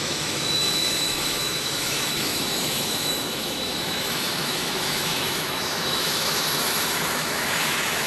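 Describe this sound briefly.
Jet aircraft engines running.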